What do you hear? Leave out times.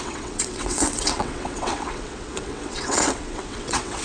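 Close-up eating sounds of stewed-beef noodle soup being slurped and chewed: wet mouth noises and lip smacks coming as many irregular clicks.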